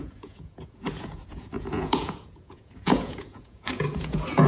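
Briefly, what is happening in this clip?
Clear plastic shrink wrap being peeled and torn off a tablet's cardboard box.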